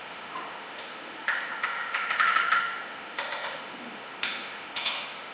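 A scatter of light taps and sharp clinks from a stainless steel cup being handled at a juicer, the two sharpest clinks about half a second apart late on, with a brief metallic ring.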